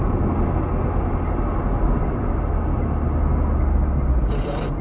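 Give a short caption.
Road and engine rumble of a moving car heard from inside the cabin, low and steady.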